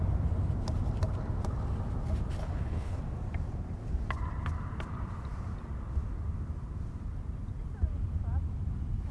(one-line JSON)
{"title": "Havnevej, Struer, Danmark - at the door of the oil tank", "date": "2022-09-29 17:00:00", "description": "At the door of the oil tank, recorder head towards the inside of the tank, trying little impacts, vocalises etc. hear as well a conversation and speaking voices, laughters just outside of the door", "latitude": "56.49", "longitude": "8.61", "altitude": "2", "timezone": "Europe/Copenhagen"}